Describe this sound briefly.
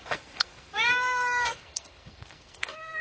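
Domestic cats meowing at feeding time around a shared food bowl: about seven meows.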